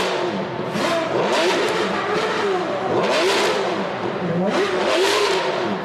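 Racing car engines revving at high speed, their pitch rising and falling again and again.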